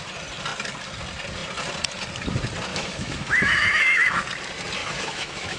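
A draught horse whinnies once, a high, wavering call lasting just under a second, a little past halfway through, over steady background noise.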